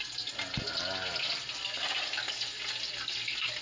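Chopped garlic sizzling in hot oil in an aluminium pot, a steady frying hiss with many small scattered crackles.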